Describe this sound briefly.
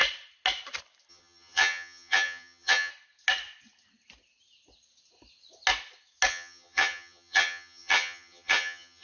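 Wooden mallet driving a chisel into the hollow of a log mortar, sharp knocks with a short ring.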